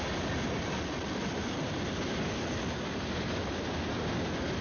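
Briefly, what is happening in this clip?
Freight train cars (tank cars, covered hoppers and boxcars) rolling past close by: a steady, loud noise of steel wheels running on the rails.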